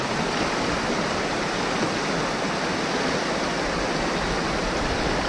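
Steady rush of a mountain river's flowing water, an even noise with no distinct events.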